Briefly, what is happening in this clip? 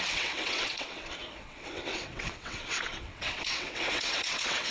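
Hurried footsteps crunching over a thin cover of frozen snow and forest litter, irregular, with a few sharp clicks among them.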